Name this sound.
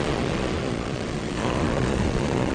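ocean surf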